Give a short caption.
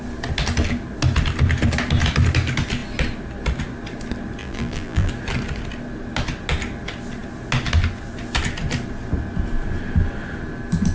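Typing on a computer keyboard.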